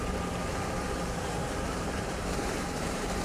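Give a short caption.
John Deere T670i tracked combine harvester running steadily while harvesting grain corn: a low engine hum with a steady high whine from the machinery.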